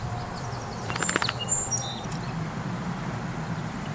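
Outdoor ambience of birds chirping in short high calls over a steady low background hum, with a brief quick rattle of clicks about a second in.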